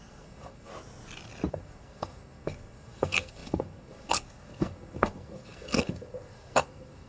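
A fork mixing brown bread dough in a glass bowl: irregular clicks and scrapes of the fork against the glass, about a dozen, starting a little under one and a half seconds in.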